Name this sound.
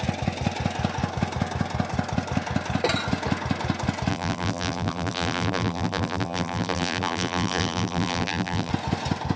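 engine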